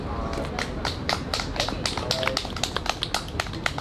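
Scattered applause from a small group, individual hand claps starting about half a second in and growing denser, with voices talking underneath.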